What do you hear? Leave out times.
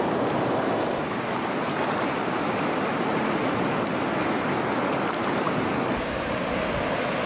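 River water flowing steadily over riffles, a continuous wash of moving water.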